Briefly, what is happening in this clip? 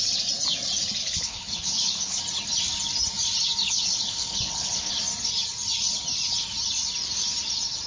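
Dense, steady high-pitched chirping of many small birds.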